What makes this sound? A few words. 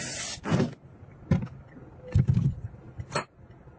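water spray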